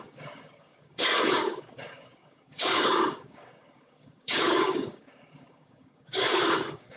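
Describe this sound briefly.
A weather balloon being blown up by mouth.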